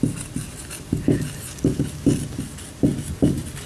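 Marker pen writing on a whiteboard: a run of short separate strokes, about two a second, as a line of handwriting is written.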